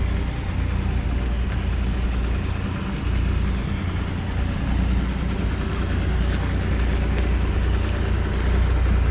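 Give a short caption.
A 1966 Ford 2000's 2.6-litre three-cylinder diesel engine idling steadily, heard up close.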